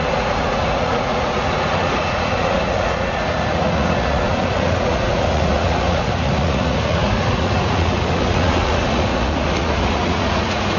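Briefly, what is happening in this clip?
Claas Jaguar 970 forage harvester with its MAN V8 engine running steadily under load while chopping maize and blowing silage into a trailer, a loud continuous drone of engine, chopper and crop flow with a faint high whine over it. A tractor's engine runs alongside as it pulls the trailer.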